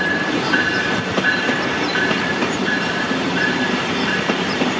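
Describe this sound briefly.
Amtrak Wolverine passenger train of Siemens Venture cars rolling past, its wheels clicking over the rail joints with a steady rumble.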